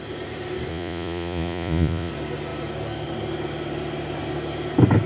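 Toyota Vellfire's 2.4-litre four-cylinder petrol engine running at a steady fast idle just after starting, its RPM still raised on idle-up, heard from inside the cabin.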